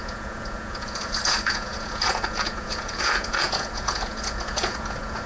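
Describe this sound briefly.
Trading cards and paper pack wrappers being handled and sorted.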